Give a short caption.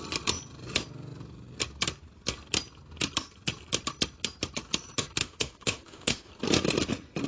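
Two Beyblade Burst tops, one of them Dynamite Belial, spinning in a clear plastic stadium.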